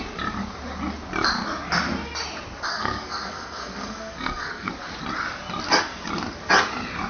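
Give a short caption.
A pen of domestic pigs calling: many short, overlapping calls throughout.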